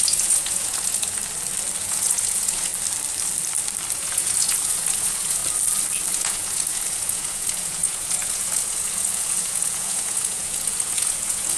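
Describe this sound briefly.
Poha-and-potato rolls deep-frying in hot oil in a kadhai.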